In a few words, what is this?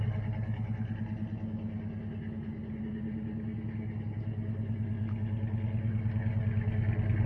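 truck engine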